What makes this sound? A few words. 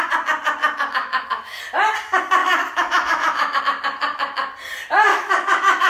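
laughter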